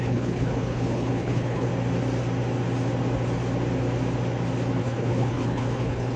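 Commercial kitchen exhaust hood fan running with a steady low hum under a rush of air.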